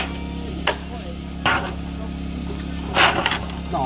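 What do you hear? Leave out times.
Meat cleaver chopping through grilled squirrel on a wooden cutting board: about a dozen sharp, irregularly spaced chops.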